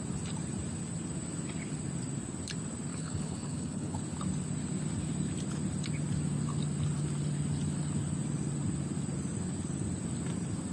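Outdoor ambience: a constant high insect drone over a steady low rumble, with a low engine-like hum growing louder through the middle. A few faint clicks.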